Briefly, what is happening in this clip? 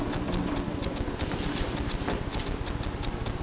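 Kitchen tap turned on, a thin stream of water running into a stainless-steel sink; it comes on suddenly.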